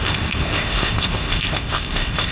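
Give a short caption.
Two people chewing food close to the microphone: a run of short, crisp mouth smacks and crunches over a steady low hum.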